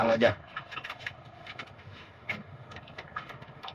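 Scattered light clicks and knocks of handling over a steady hum, with one sharper knock about two and a half seconds in.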